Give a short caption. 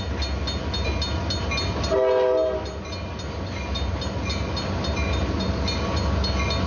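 Diesel freight locomotive's air horn sounding for a grade crossing: a long blast, a short one and a longer one, over the steady rumble and wheel clatter of freight trains passing. A crossing bell rings in the background.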